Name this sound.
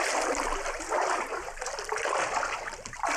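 water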